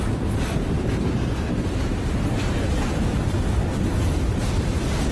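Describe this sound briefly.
Freight train rolling past: a loud, steady rumble of steel wheels on the rails, with occasional faint clicks.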